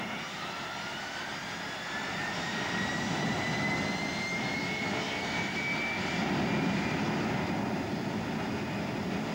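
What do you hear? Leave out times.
The four Pratt & Whitney F117 turbofans of a C-17 Globemaster III spooling up on the runway toward takeoff power. Their whine rises steadily in pitch.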